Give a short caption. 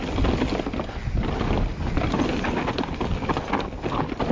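Privateer 161 mountain bike rolling fast down a rooty dirt singletrack: tyres on dirt with a constant rattle of the bike and a busy run of knocks as the wheels go over roots and bumps.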